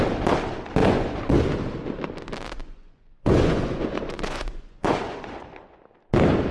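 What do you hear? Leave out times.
Aerial firework shells bursting one after another in a steady barrage.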